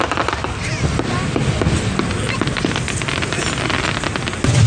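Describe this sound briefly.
Aerial firework shells bursting.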